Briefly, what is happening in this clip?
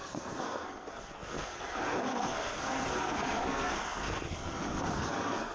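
Snow hissing and scraping under a rider's edges on a ski slope, swelling and fading with each turn, with wind rushing over the microphone.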